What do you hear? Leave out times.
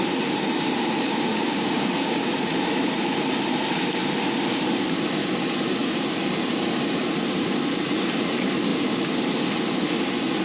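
Potato fries hitting hot oil in a frying pan on a camp stove.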